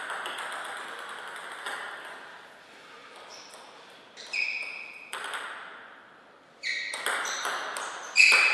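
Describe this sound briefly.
A celluloid-type table tennis ball clicking off rackets and the table in rallies.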